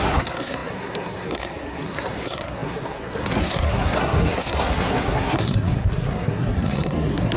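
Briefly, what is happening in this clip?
Wind on the microphone and sea water washing against a seawall.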